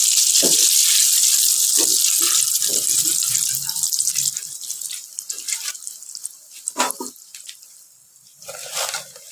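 Battered okra sizzling as it deep-fries in hot oil in a wok. The sizzle dies away over the first five seconds as the fried batch is lifted out of the oil with a wire skimmer. Scattered knocks of the spatula and skimmer against the wok, the sharpest about seven seconds in.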